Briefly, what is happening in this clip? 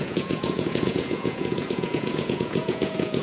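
Category F2 fireworks going off in a dense, continuous crackle of rapid small pops from crackling stars.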